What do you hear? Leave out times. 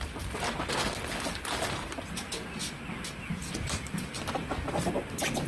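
Chickens clucking in a coop, with a few sharp knocks and rustles from plastic greenhouse film and its frame being handled.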